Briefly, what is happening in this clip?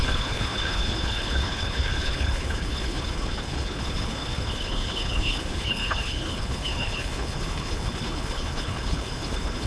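Quadcopter's electric motors and propellers humming faintly as it climbs away into the distance.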